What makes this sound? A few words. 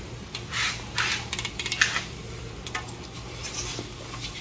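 masking tape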